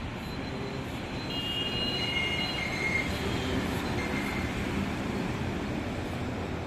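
Heavily loaded multi-axle goods truck passing close by at low speed: diesel engine rumble and tyre noise on the road, loudest around the middle as it goes past.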